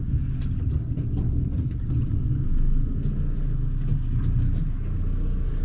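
Fishing boat's engine running with a steady low hum and rumble.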